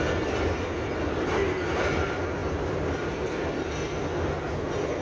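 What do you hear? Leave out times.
Steady low diesel hum from a standing passenger train, with a few short clatters and knocks over it.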